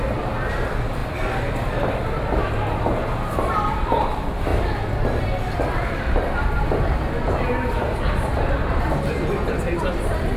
walking in the Creative Park, Binaural recordings, Sony PCM D50 + Soundman OKM II
Taipei City, Taiwan